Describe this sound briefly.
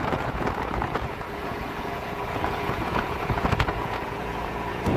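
Small open motorboat's engine running under way, with water rushing along the hull and wind on the microphone.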